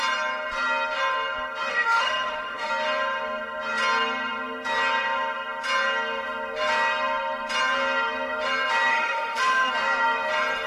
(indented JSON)
{
  "title": "Sv. Salvator church - Sv. Salvator",
  "date": "2015-06-14 10:30:00",
  "description": "Bells ringing at the end of Sunday morning Mass",
  "latitude": "50.09",
  "longitude": "14.42",
  "altitude": "204",
  "timezone": "Europe/Prague"
}